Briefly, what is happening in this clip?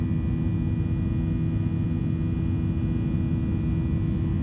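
Boeing 737 jet engines and the rush of air heard inside the cabin during the climb after takeoff: a loud, steady drone with a few steady hums running through it.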